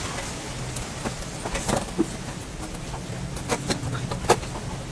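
Cutter knife slicing through the rubber of a nylon-ply car tyre, with scattered sharp clicks and ticks as the blade works and the cut rubber is pulled apart, the loudest about four and a half seconds in. A faint steady low hum runs underneath.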